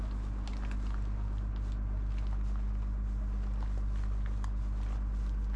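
Plastic trash bag crinkling and crackling as bare feet tread on it to compress the trash, over the steady low drone of the boat's engine.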